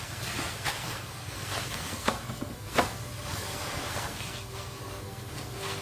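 Soft footsteps and a few light knocks as rubber wellington boots are handled and pulled on, over a low steady hum.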